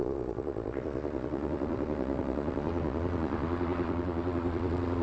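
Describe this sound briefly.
Ford Shelby GT500's supercharged 5.2-litre V8 running as the car moves at low speed, a steady deep exhaust rumble.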